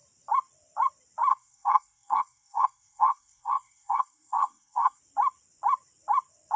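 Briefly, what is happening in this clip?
White-breasted waterhen call lure.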